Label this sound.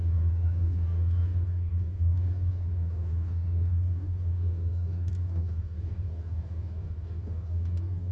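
car engine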